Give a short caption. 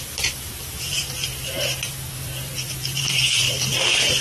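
Hoof knife paring the sole of a horse's hoof.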